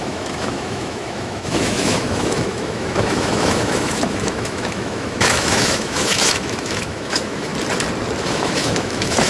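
Green palm fronds rustling and crinkling as they are pushed and tied onto a bamboo roof frame, in several short bursts, the loudest about five and a half to six and a half seconds in, over a steady background hiss.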